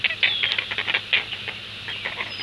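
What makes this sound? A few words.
heron chicks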